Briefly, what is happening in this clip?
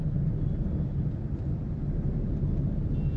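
Steady low rumble of a moving vehicle driving through city traffic.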